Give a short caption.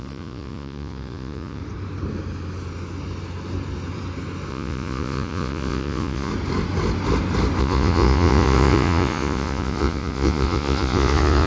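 Heavy diesel truck engine running steadily.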